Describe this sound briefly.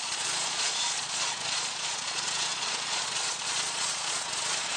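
Briggs & Stratton 4.5 hp vertical-shaft engine on an edger converted to a stump grinder, running under load while its 10-inch carbide-tipped blade grinds into a hard mulberry stump: a loud, continuous grinding over the engine's hum.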